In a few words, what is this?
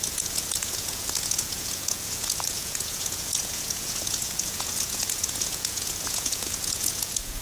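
leaf litter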